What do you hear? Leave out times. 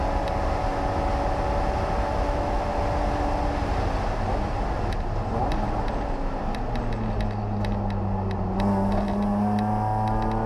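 Race car engine heard from inside the stripped, caged cockpit, running hard.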